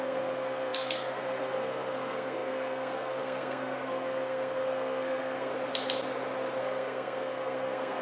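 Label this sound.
clicker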